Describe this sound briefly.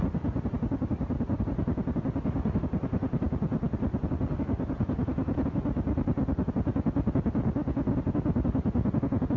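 An engine running steadily at an even speed, with no change in pitch or loudness.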